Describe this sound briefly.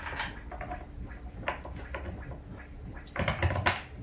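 Hands handling hardware on a wooden subwoofer cabinet: scattered small clicks and scrapes.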